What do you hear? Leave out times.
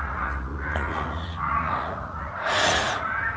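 A domestic canary in a wire cage gives faint, short, scattered calls.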